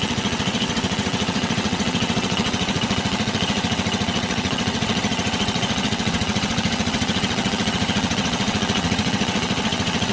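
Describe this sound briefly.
Engine of a motorized wooden country boat running steadily, an even drone that does not change.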